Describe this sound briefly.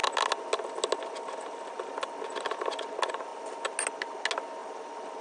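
A glass baking dish being handled on a stone countertop: scattered light clinks and taps of hand and glass.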